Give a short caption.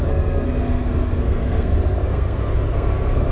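Inside a moving Volvo B9TL Wright Gemini double-decker bus: the steady low rumble of its six-cylinder diesel engine and running gear, mixed with road noise.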